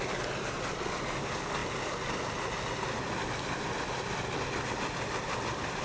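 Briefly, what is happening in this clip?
Steady outdoor background noise: an even hiss with a faint steady hum and no sudden sounds.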